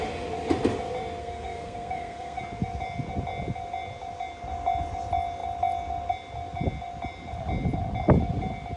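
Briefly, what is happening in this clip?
Electric trains on a multi-track line.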